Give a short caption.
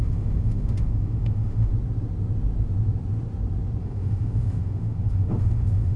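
Daihatsu Wake kei car driving, heard inside the cabin: a steady low rumble of its small three-cylinder engine and the road.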